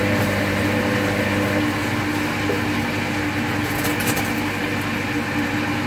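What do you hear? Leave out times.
Hoover Dynamic Next front-loading washing machine on a wash cycle, its motor humming steadily as the drum turns the clothes.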